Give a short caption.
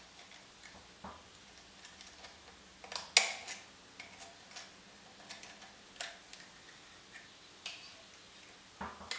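Scattered small metallic clicks and taps as a circlip is worked onto the air-spring shaft of a RockShox Boxxer fork's air cartridge, with two sharper clicks along the way.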